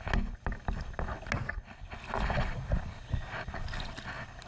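A small hooked fish splashing and flapping at the water's surface as it is handled and unhooked, with sharp knocks and slaps, the loudest about a third of a second and one and a half seconds in.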